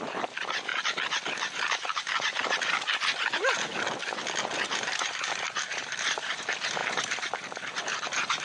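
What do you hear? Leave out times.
A Boston terrier breathing hard and snuffling as it runs close alongside, over a steady rushing rustle of wind and grass.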